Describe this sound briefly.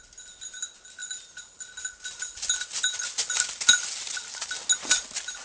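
A small bell on a running dog's collar jingling continuously in irregular pulses.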